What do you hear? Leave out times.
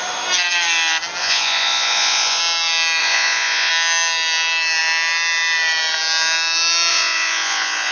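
POPOMAN TECCPO 18V cordless planer running and planing along a wooden beam at 1.0 mm cutting depth: a steady motor whine with the blades' cutting noise.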